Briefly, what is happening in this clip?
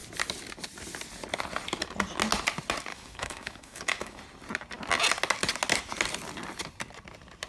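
Cardboard door of a chocolate advent calendar being torn open and the thin plastic tray behind it crinkling as a chocolate is pressed out.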